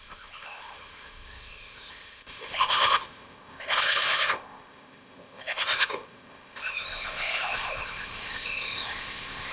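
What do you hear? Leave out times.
Goats bleating.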